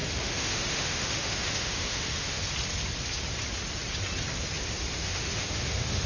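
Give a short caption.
Mistral wind blowing through a dense stand of dry giant cane (Arundo donax), the stalks and leaves rustling steadily over a low rumble of wind, with a few faint ticks.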